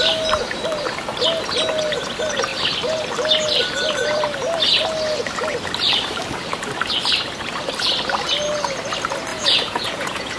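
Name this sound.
gosling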